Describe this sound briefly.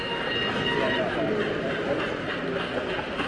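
Steady, indistinct chatter of many people, with the running rumble and wheel clatter of an OO gauge model train: a steam locomotive hauling a long rake of freight wagons along the layout.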